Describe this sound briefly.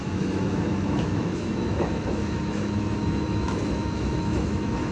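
Cabin sound of an Alstom Citadis X05 light rail vehicle running.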